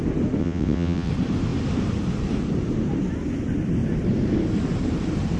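Wind buffeting the microphone over the wash of small waves on the shore, a steady low rumble.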